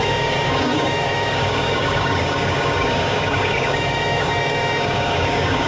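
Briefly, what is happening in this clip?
Creality CR-10 3D printer running a print: its stepper motors whine in short pitched tones that change as the axes move, over a steady mechanical hum.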